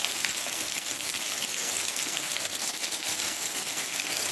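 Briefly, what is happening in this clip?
Steady rain falling through leafy trees: an even hiss of many drops that holds at the same level throughout.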